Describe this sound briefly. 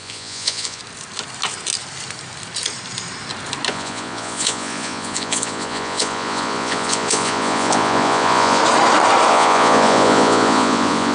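Scattered sharp metallic clicks and clinks of pliers working a spring hose clamp on an intercooler hose.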